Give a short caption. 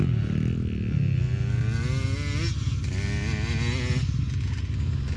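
Dirt bike engine idling close to the microphone.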